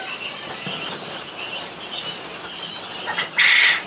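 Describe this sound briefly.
A crowd of newly hatched quail chicks peeping in a high, dense, continuous chorus. Six short, louder rustling bursts are scattered through it.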